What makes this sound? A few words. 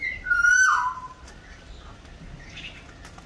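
bird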